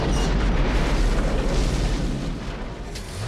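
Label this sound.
explosion, car engine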